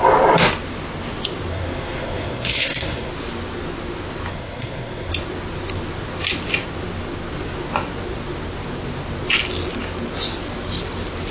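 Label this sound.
plastic wrap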